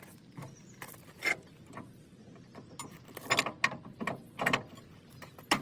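Steel weight distribution hitch hardware clanking and clicking as the passenger-side trunnion spring bar is fitted into its bracket. The sound is a string of short metallic knocks, mostly in the second half, and the bar goes in fairly easily.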